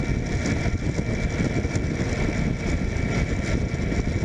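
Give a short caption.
Suzuki GSF600 Bandit's inline-four engine running at a steady cruise, mixed with wind rumble on the microphone, with a steady faint high whine over it.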